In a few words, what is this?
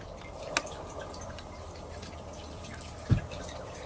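clicks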